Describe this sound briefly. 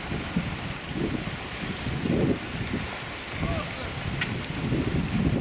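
Fast-flowing river water rushing, with wind buffeting the microphone in repeated low rumbling gusts.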